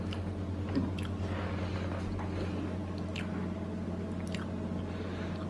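Soft squishy spooning and light clicks of bowl and spoon as yogurt and baked oats are put into a bowl, over a steady low hum.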